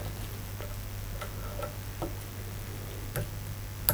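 Small scattered clicks and taps from fly-tying tools being handled at the vise, with two sharper clicks near the end, over a low steady hum.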